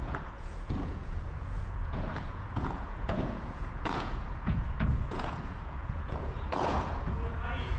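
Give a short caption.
Padel play: irregular sharp knocks of the ball off paddles.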